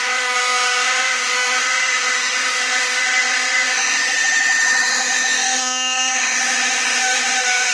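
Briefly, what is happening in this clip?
Small handheld rotary tool spinning a wire brush against the wheels of a Lionel 1065 locomotive's motor truck, cleaning off grime.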